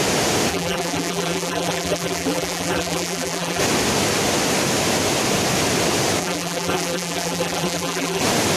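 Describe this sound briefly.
Shallow, rocky river rushing through white-water rapids: a steady, unbroken wash of water.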